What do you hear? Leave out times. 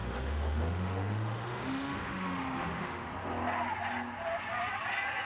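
BMW cars driven hard on a race circuit.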